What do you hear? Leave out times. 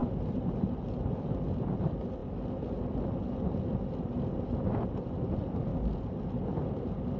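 Steady rush of wind over the microphone of a camera on a racing bicycle moving at speed.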